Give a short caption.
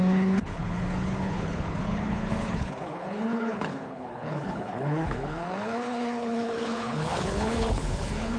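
Ford rally car's engine at high revs, its pitch repeatedly rising and falling back as it is revved and shifted while the car slides, with tyres squealing.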